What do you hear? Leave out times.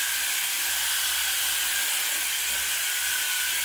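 Pressure washer spraying water onto a van's bonnet to rinse off snow foam: a steady, even hiss with a low hum underneath.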